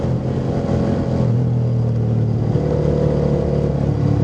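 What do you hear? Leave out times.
Sport motorcycle engine heard from an onboard camera while lapping a racetrack. The revs climb and drop again and again as the bike accelerates through the gears and slows for corners.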